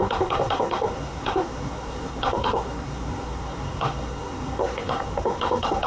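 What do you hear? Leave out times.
Computer mouse button clicked over and over.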